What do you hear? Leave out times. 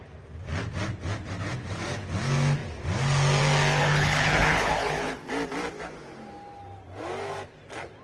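Monster truck's supercharged V8 revving hard again and again, its pitch sweeping up and dropping off as the throttle is worked, with a noisy arena haze behind and sudden jumps in sound between takes.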